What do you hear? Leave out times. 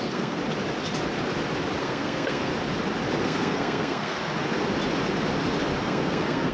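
Steady rain falling.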